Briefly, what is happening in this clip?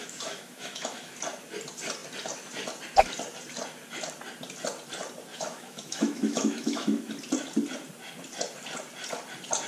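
Husky puppy panting quickly, heard close up from a harness-mounted GoPro on her back.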